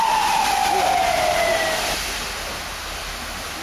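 An emergency vehicle's siren winding down: one long tone falling steadily in pitch, stopping about two seconds in.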